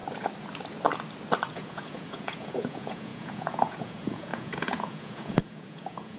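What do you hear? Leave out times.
Dachshund gnawing and crunching on a hard chew treat held between its paws, with scattered small, irregular crunches and clicks of teeth on the chew.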